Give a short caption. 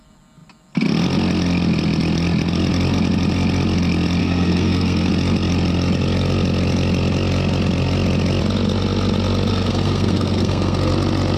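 Piston engine of a large radio-controlled aerobatic model plane being started.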